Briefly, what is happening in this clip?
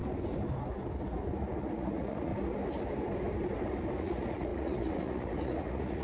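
Inside a moving passenger train's executive-class coach: a steady low rumble of the carriage running on the rails, with a constant hum.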